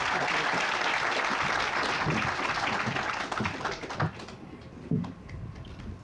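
Audience applauding, dying away about three and a half seconds in, followed by a few scattered light knocks.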